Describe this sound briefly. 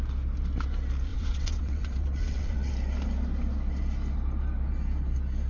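Steady low hum of a car idling, heard from inside the cabin, with a few faint clicks and rustles.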